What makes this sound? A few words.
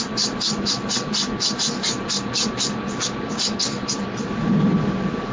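pastel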